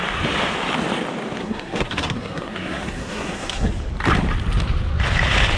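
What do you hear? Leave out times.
Skis scraping and swishing over packed snow in repeated surges as they turn.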